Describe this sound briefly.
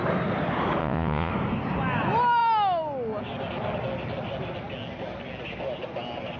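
A Fairchild A-10 Warthog jet passing.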